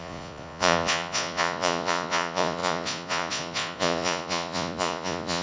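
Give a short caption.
Body hammer striking a bare aluminium car body panel against a dolly.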